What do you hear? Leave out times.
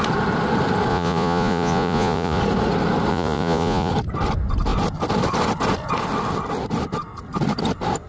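Homemade radio-controlled hydraulic bulldozer working, with a steady high whine from its drive running throughout. Irregular metallic clatter and scraping come and go over it, with short breaks.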